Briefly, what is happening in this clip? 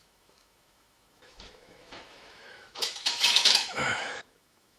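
Plastic dough scraper skimming foam off honey in a stainless steel bucket: a faint click.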